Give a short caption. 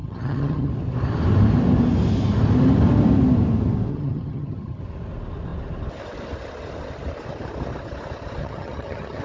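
Scania R truck's diesel engine revved up and back down a few times, heard from the cab.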